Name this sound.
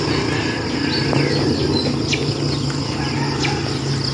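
rooster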